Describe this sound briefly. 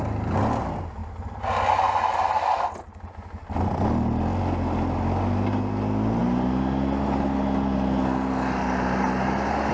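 2002 Polaris Sportsman 700 ATV engine running while pushing snow with its plow, its pitch rising and falling as the throttle is worked.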